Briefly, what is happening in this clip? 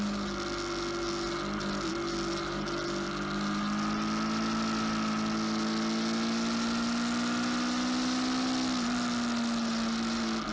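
Aprilia RSV4 V4 engine at track speed, heard from a bike-mounted camera. The revs fall and climb several times through braking, a leaned corner and acceleration.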